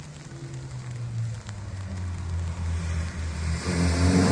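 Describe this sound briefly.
Rally cars at full throttle, one after another, each engine's pitch climbing as it grows louder; each pass breaks off abruptly, four in all.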